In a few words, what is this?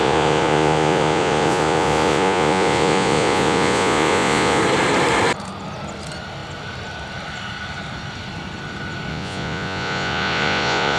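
jet engine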